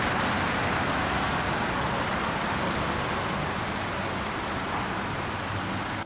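Steady road traffic noise, a continuous rush of passing vehicles.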